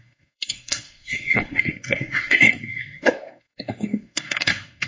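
Computer keyboard typing: irregular runs of key clicks, starting about half a second in.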